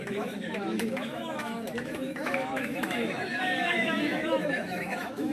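Indistinct chatter of several voices talking over one another, with a few sharp clicks.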